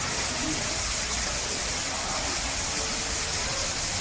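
Steady hissing background noise with a low rumble, and faint voices of people talking.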